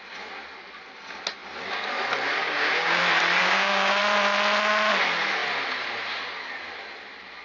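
Racing car engine revving up, held at high revs for about two seconds, then dropping back off. A sharp click comes just before it.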